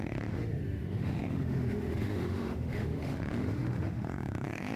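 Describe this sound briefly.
Several motocross bikes riding past, their engines revving and easing off over the jumps, the pitch rising and falling with more than one bike heard at once.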